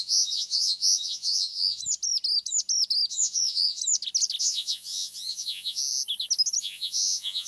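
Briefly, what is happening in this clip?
Male Javan bush lark (branjangan) singing vigorously.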